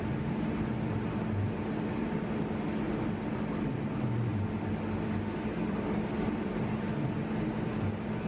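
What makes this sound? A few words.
machine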